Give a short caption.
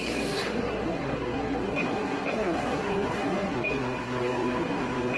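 CO2 laser engraver at work: a steady rushing hum from the running machine.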